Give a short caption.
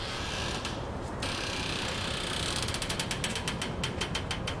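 A steady hiss of street noise swells in as a building's glass entrance door opens.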